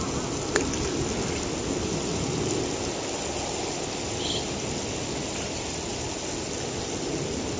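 Outdoor ambience: a steady high-pitched insect drone with a low wind rumble on the microphone, and one faint click about a second in.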